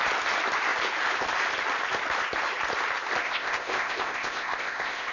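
Audience applauding: many hands clapping at once in a dense, steady patter that eases off slightly toward the end.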